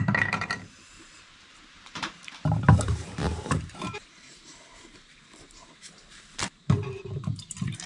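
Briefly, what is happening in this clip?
Close-up clicks, knocks and rustles of eating and handling food and cookware, in three bursts.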